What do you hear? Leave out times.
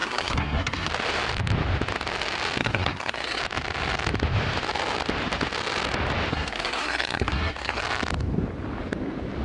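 Fireworks going off: a dense, continuous rattle of bangs and crackles.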